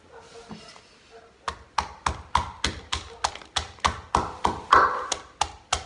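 Pestle pounding shallots and garlic in a mortar set on a tiled floor: even, sharp knocks about three a second, starting about one and a half seconds in.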